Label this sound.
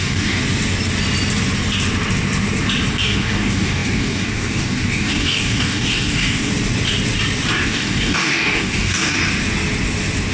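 machinery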